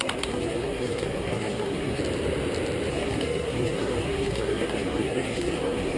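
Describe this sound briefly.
Steady rushing noise of riding along a dirt trail: wind over a helmet or handlebar camera and tyres rolling on packed dirt.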